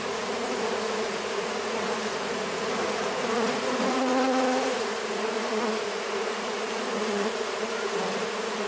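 Continuous buzzing of a swarm of Melipona stingless bees crawling on and flying close around a hand, a wavering drone that swells a little about halfway through.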